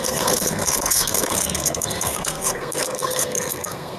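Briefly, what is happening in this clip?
Young white doves moving about a wire cage: irregular sharp clicks, ticks and scratches of feet, beaks and feathers against the wire and the litter-strewn floor, with a faint wavering tone underneath.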